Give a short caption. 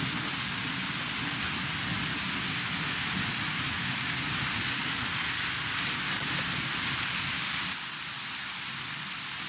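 Heavy rain falling, a dense steady hiss with a low rumble underneath.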